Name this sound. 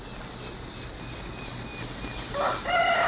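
rooster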